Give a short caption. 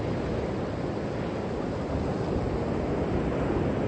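Ocean surf breaking offshore and washing in over a shallow rocky shore: a continuous rushing wash that swells and eases in slow surges.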